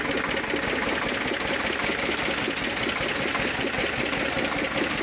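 Engine of a homemade small tractor running steadily, with an even, rapid beat.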